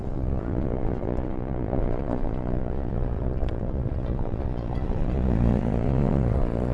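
Motorcycle being ridden along a rough dirt track: a steady rush of engine and wind noise.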